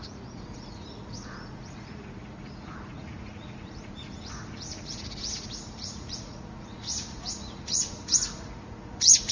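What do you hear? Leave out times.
Small songbirds chirping: short, high chirps scattered throughout.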